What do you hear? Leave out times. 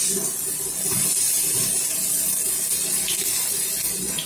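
Zucchini pancake batter sizzling in hot oil in a nonstick frying pan.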